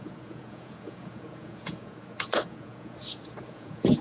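A few faint, scattered clicks in near quiet, the sharpest about two and a half seconds in.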